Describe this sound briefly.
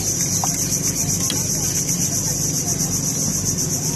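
A steady, high-pitched insect chorus, with chickens clucking faintly in the background and a few sharp clicks.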